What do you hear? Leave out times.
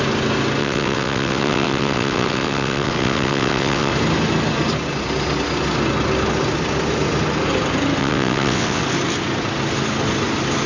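The truck engine of a truck-mounted manhole core-cutting rig running steadily as its hydraulic boom lifts the cutter and the cut asphalt core.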